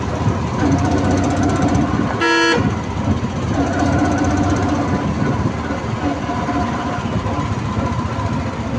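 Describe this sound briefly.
Auto-rickshaw engine running and road noise heard from inside the moving auto.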